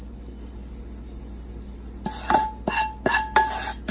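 Wooden spoon scraping and knocking inside a frying pan to empty it into a stainless stockpot: after a quiet first half, a quick string of sharp knocks, about three a second, each with a short metallic ring.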